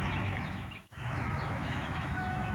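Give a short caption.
Small birds chirping in garden trees over a steady low rumble.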